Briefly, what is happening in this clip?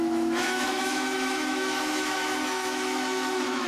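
Steam chime whistle of Southern Pacific GS-4 No. 4449 blowing a long chord of several notes, which rises in pitch as it comes on.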